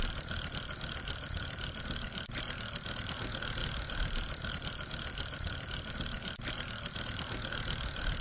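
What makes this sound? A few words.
fidget spinner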